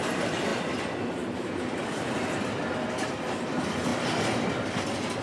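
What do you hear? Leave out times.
Double-stack intermodal freight cars rolling past close by, the wheels clattering over the rail joints in a steady loud rumble.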